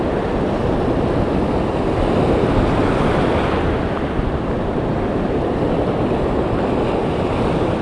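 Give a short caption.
Ocean surf breaking and washing up a sandy beach: a continuous loud rush of water.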